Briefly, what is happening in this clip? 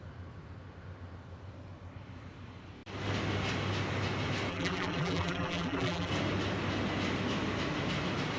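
A ship's engine room machinery, with its generators and compressors running, makes a loud, steady din with a constant low hum.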